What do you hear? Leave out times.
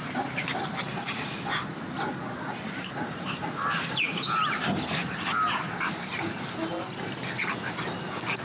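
Puppies play-wrestling.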